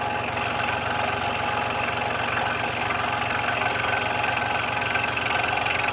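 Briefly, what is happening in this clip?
Scroll saw running steadily.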